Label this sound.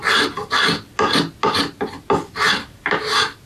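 spokeshave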